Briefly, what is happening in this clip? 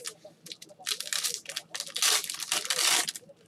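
A trading-card pack wrapper being torn open and crinkled by gloved hands.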